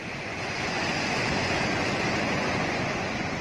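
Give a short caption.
Ocean surf breaking and washing up a pebble beach, a steady rush that swells and eases in slow surges.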